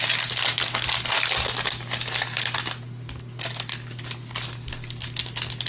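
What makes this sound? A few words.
card pack wrapper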